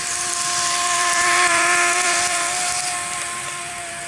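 N gauge model train running close past, its small motor whining with steady tones under the rattle of the wheels on the track. The sound swells to its loudest about halfway through and then fades.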